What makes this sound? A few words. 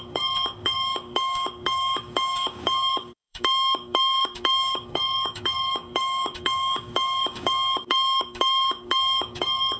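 phone alarm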